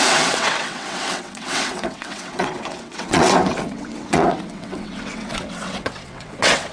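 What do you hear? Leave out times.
Handwork with wood and stone: scattered sharp knocks and taps.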